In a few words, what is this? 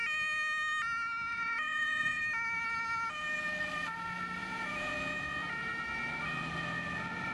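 siren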